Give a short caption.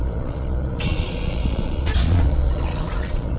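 Metro-North M7 railcar toilet flushing: a series of hissing bursts of rinse water and air into the stainless steel bowl.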